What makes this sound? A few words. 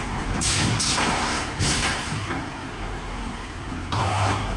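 packing machine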